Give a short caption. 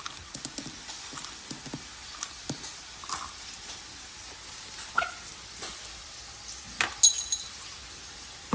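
Dry dog kibble rattling and clattering in a plastic storage bin as it is scooped by hand.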